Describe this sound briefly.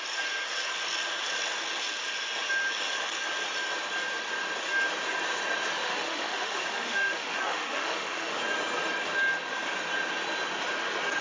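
CN freight train of Canpotex potash covered hopper cars rolling past a level crossing: steady rumble of steel wheels on rail, with scattered clacks and knocks as wheels cross rail joints, and a steady high-pitched tone above it.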